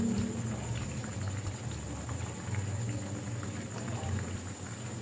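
Breaded chicken pieces frying in hot oil in a pan: the oil sizzles steadily with scattered small crackles and pops, over a steady low hum.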